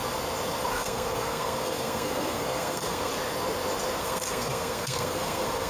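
Steady hum of room tone, with a few light clicks near the end as hands handle tape on the panel's metal back cover.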